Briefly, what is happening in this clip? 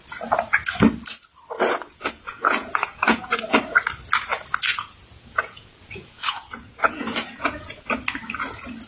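A person chewing and biting adobo chicken necks, with wet mouth smacks and irregular clicks.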